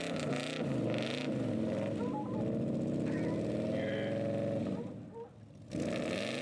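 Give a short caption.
Pickup truck engine revving hard under load as it tows a stuck pickup out of soft, muddy ground on a tow strap.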